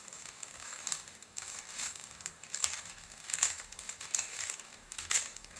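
Stickerless plastic 3x3 Rubik's cube being scrambled by hand, its layers turned quickly in faint, irregular clicks and clacks.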